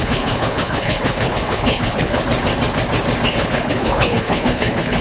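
Flour-mill (atta chakki) machinery running steadily: a constant hum under a fast, even beat of about ten pulses a second.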